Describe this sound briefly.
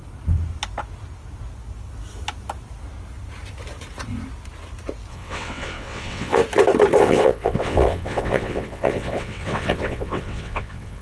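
Potatoes being picked out of tipped-out pot compost and handled: scattered small knocks, clicks and rustles.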